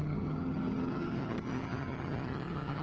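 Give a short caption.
Ducati Streetfighter V4's V4 engine accelerating the bike up through the gears.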